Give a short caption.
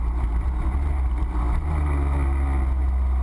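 Two-stroke kart engine running at low revs as the kart rolls in, its pitch slowly dropping.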